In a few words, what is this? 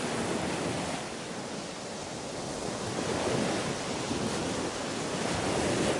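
ocean waves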